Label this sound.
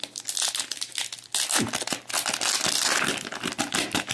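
card pack wrapper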